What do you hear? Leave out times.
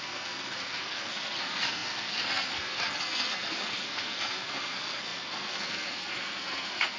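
18.5 kW multi-roller log debarker running while a log is pushed through, its toothed rollers stripping the bark: a loud, steady rattling noise full of small knocks over a low motor hum.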